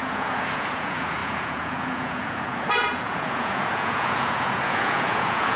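Steady city street traffic noise, with one short car horn toot about three seconds in.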